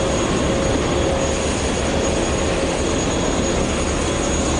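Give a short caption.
Loud, steady din of a ship's engine room: machinery running together, with a few steady whines over the roar.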